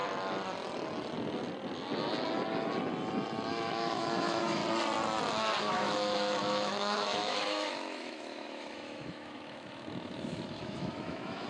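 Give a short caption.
35cc NGH single-cylinder two-stroke gasoline engine of a radio-controlled Sbach 342 aerobatic plane in flight, its pitch rising and falling repeatedly as the plane manoeuvres and passes overhead.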